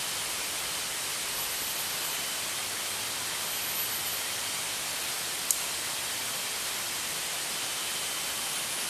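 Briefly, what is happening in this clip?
Rainforest insect chorus.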